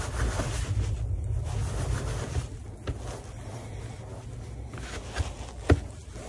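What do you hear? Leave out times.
Chef's knife sawing through salt-cured pork belly on a paper plate, the blade rubbing and scraping against the plate and wooden counter, over a steady low hum.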